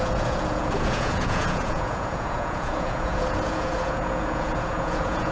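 Inside a 2018 Nova Bus LFS diesel city bus under way: steady drive rumble with a constant whine. A brief, louder burst of noise comes about a second in.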